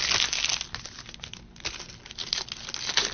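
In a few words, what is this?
card pack wrapper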